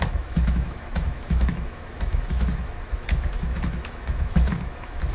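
Computer keyboard keys being pressed in an irregular run of clicks, roughly three a second, each with a dull low thud, as text is edited.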